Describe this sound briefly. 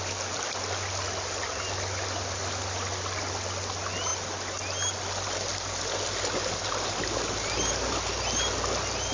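Steady rush of flowing river water from the Deschutes River.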